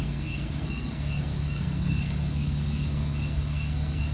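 Steady low background hum with no speech, and a faint high-pitched chirp repeating about two or three times a second.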